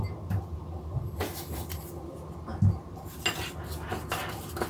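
A spoon scraping and clinking in a ceramic bowl while stirring a thick chili-flake and soy-sauce seasoning, with two dull knocks of the bowl on the counter, one near the start and one about three seconds in.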